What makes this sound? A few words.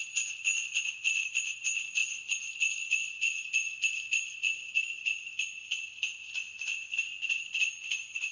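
sleigh bells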